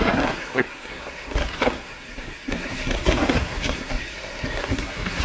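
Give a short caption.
Mountain bike being ridden over a rough, technical trail: tyres rumbling on the ground with frequent knocks and clatters from the bike over the bumps.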